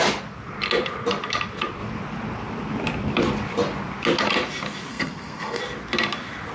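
Light, irregular clicks and taps of small tools and objects being handled on a workbench, the loudest few together about four seconds in.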